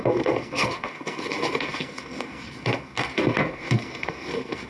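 Cardboard box handled and its lid lifted open: rustling and scraping with a run of short sharp taps and knocks, loudest about three seconds in.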